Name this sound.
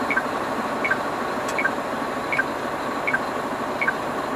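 turn signal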